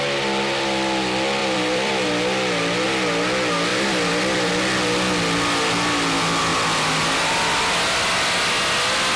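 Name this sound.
pulling tractor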